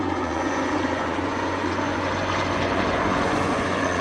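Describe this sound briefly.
Bell 206B-3 JetRanger III helicopter flying low past: its Allison 250 turboshaft whine and main-rotor noise run steadily.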